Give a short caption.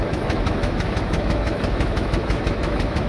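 An engine running steadily with a fast, even knocking beat.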